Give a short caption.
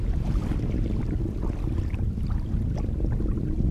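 Distant rumble of a Delta IV rocket's RS-68 main engine and strap-on solid motors during ascent, a steady deep roar with irregular crackles.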